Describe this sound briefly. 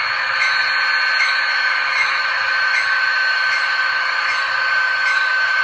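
ESU LokSound decoder in a Bowser SD40-2 model locomotive, playing the sound of the EMD 645 diesel prime mover held at full throttle (notch 8) through its small onboard speaker. It is a steady, high-pitched diesel drone with no deep bass.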